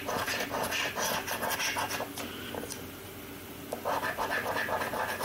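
A coin scratching the coating off a £2 paper scratchcard in quick, repeated strokes, easing off a little past halfway and starting again about a second later.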